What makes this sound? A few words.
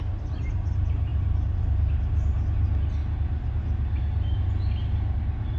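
freight train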